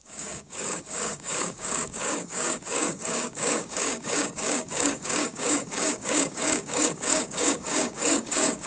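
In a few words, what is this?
hand chain saw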